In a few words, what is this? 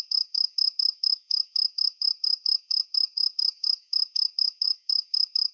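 cricket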